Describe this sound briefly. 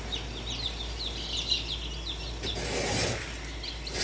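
A crowd of newly hatched domestic chicken chicks peeping nonstop, a dense chorus of short, high, falling cheeps, over a steady low hum. A few brief knocks or rustles break in.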